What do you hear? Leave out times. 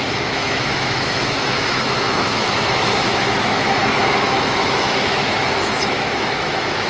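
Airbus A330-200F freighter's twin jet engines running at low taxi thrust as it turns on the runway: a steady jet rush with a faint whine.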